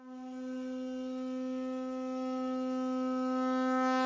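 A conch shell (shankha) blown in one long, steady, unwavering note that grows gradually louder.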